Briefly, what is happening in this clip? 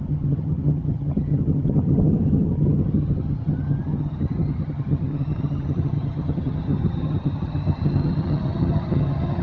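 A 450-size electric RC helicopter's rotor and motor whine, rising and falling in pitch as it flies.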